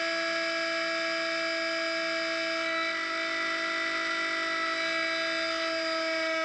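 Boat engine running at a steady high speed under way, a loud constant whine holding one pitch.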